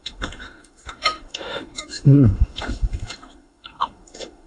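Eating sounds: metal forks and spoons clicking and scraping against a bowl of noodle soup, with chewing and slurping of noodles. A brief voice sound comes about two and a half seconds in.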